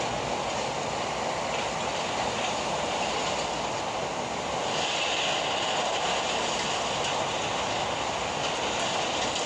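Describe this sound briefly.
Distant demolition work.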